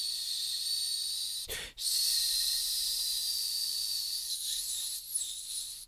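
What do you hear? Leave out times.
A firework fountain's fuse catches and hisses steadily as it burns down.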